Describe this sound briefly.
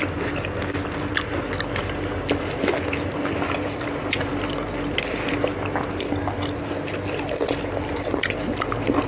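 Biting and chewing of raw fruit pieces dipped in sambal rujak: scattered crunchy bites and chewing, over a faint steady hum.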